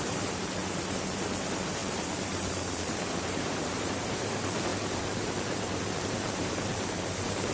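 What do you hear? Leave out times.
Ultrasonic cleaning tank running with liquid circulating through it: a steady hiss with a constant high-pitched whine and a faint low hum underneath.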